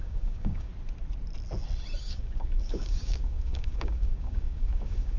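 Small waves slapping against a bass boat's hull, with short knocks and splashes about once a second over a steady low rumble.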